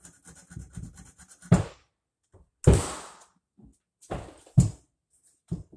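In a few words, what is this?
hand tools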